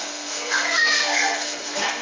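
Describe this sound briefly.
Children's high-pitched voices chattering and calling out in the background.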